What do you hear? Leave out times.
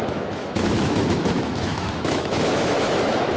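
Fireworks barrage.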